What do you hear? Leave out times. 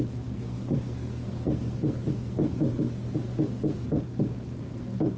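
Marker writing on a whiteboard.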